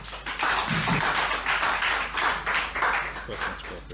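A small crowd of people applauding, with a few voices calling out among the clapping. The applause dies down near the end.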